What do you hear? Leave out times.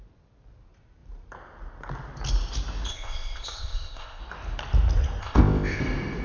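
A table tennis rally: the celluloid ball clicks in quick succession off the paddles and table, with shoes squeaking on the sports floor as the players move.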